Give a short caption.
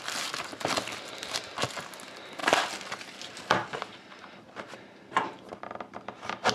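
Plastic shrink wrap crinkling and crackling as it is torn and pulled off a cardboard box of trading cards.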